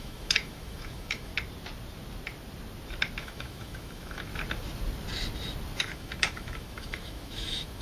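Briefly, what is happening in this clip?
Small metal clicks, taps and scraping as AR-15 parts are handled: the buffer tube being threaded into the lower receiver and the castle nut and end plate turned on it by hand.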